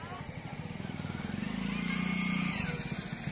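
A small engine running steadily, a low pulsing hum that grows louder over the first two seconds and then holds.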